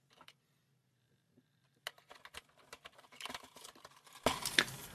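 AA batteries being pushed into the plastic battery compartment of a toy foam-dart blaster: scattered small plastic clicks and taps, starting about two seconds in and getting busier, with a louder rustle near the end.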